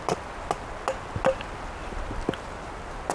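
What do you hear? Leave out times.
Wooden-framed bow saw cutting through a log.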